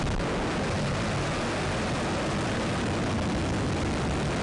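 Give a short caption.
Intercontinental ballistic missile launch: loud, continuous roar of the rocket motor.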